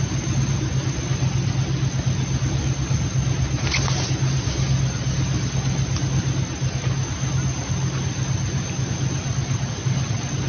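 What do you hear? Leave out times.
Steady, high-pitched chorus of insects chirring in the grass, unbroken, with a faint low hum underneath.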